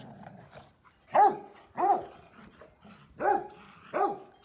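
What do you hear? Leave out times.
A dog barking during rough play with other dogs.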